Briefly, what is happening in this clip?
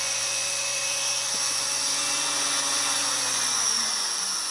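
Align T-Rex 250 electric RC helicopter hovering: a steady high whine from its brushless motor and drivetrain, with the rotor's buzz.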